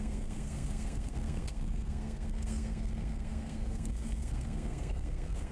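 Car driving in strong wind: a heavy, steady low rumble of wind and road noise, with an even hum that fades out about four and a half seconds in.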